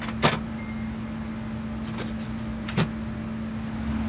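Two sharp plastic clicks, about half a second in and again about three seconds in, as engine-bay plastic trim around the washer filler neck is handled, over a steady low hum.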